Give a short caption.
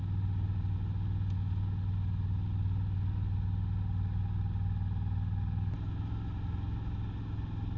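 ATV engine running at low revs with a steady note.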